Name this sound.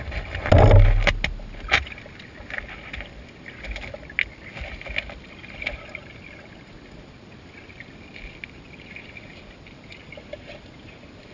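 water splashing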